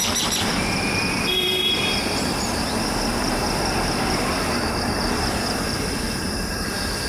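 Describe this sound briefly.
Birds calling in short scattered chirps over steady outdoor background noise.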